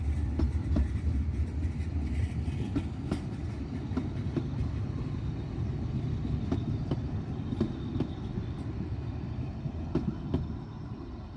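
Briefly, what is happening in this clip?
Narrow-gauge railway coaches rolling past close by.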